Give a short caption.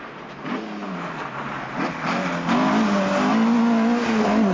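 Classic rally cars' engines running hard at high revs, the pitch climbing and dropping with throttle and gear changes as each car passes. The sound changes abruptly several times as one car gives way to the next.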